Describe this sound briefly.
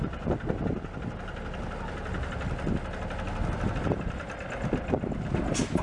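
Cummins turbo diesel of a 1985 International COF9670 cabover semi tractor idling steadily.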